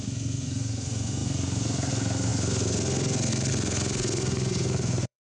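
An engine running steadily, growing louder from about halfway through. The sound drops out completely for a moment near the end.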